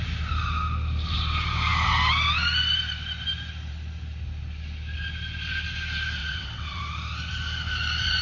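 Tesla Model 3's tyres squealing as it drifts. The squeal slides down in pitch and back up, swelling loudest about one and a half seconds in and again near the end before dropping off suddenly.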